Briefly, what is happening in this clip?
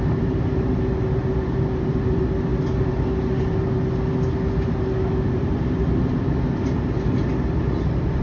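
Airbus A330-300's Rolls-Royce Trent 700 engines heard from inside the cabin: a steady drone with an even hum. A few faint clicks come through here and there.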